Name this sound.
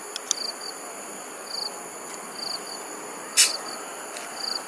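cricket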